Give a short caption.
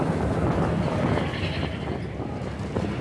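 Mine-train roller coaster cars rolling along their steel track, heard from a seat on board as a steady loud running noise.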